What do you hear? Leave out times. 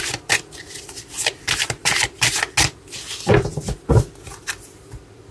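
Tarot cards being shuffled by hand.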